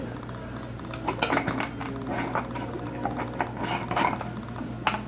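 Small metal hardware (nuts, washers, a handle) clinking and rattling in a glass jar as it is handled, in scattered clusters of clinks, over a low steady hum.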